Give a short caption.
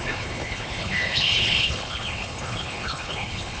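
Outdoor ambience: a low steady wind rumble with scattered sharp clicks and a few short, high chirps.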